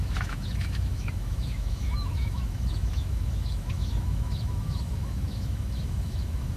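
Wind rumbling on the microphone, with small birds chirping repeatedly in short, high notes and an occasional lower curling call.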